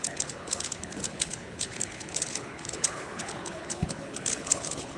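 3x3 speedcube being turned fast by hand: a quick, irregular clatter of plastic clicks as the layers turn, with a single low thump about three and a half seconds in. Murmured chatter is underneath.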